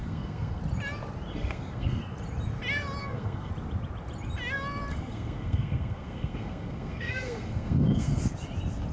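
Grey tabby cat meowing several times, a call about every two seconds, from inside a pet stroller. A steady low rumble runs underneath, with a louder low bump about 8 seconds in.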